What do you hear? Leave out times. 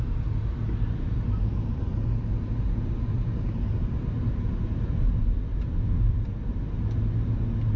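Car driving on the highway, heard from inside the cabin: a steady low engine and road rumble with a faint steady whine.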